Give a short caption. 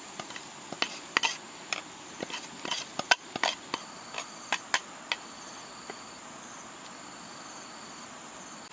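A metal spatula scraping and knocking against an iron pan as mushrooms are stir-fried over a wood fire, in irregular clusters of clicks. Insects chirp steadily throughout.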